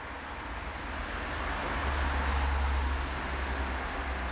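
Low rumble of a road vehicle passing, swelling about two seconds in and then easing off.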